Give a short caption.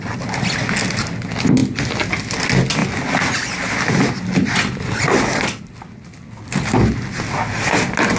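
Handling of a cardboard shipping box and its foam-wrapped contents: irregular rustling, scraping and crackling of cardboard and packing foam as parts are pulled out.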